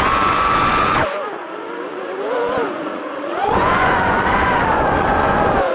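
Four XNova 2206 2300KV brushless motors spinning DAL 5040 tri-blade props on an FPV racing quadcopter, heard from the onboard camera: a loud whine that rises and falls with throttle, with wind rush. About a second and a half in the throttle drops and the tone sinks and wavers lower, then it comes back up to full power about three and a half seconds in. The owner hears a persistent vibration from this quad and suspects the DAL 5x4x3 props.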